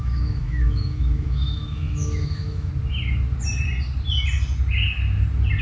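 Small birds chirping and calling, many short high notes, over a steady low rumble.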